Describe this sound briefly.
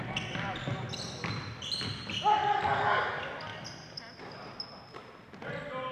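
Live basketball play: the ball bouncing on a hardwood floor, brief high squeaks of sneakers, and players' and spectators' voices calling out throughout.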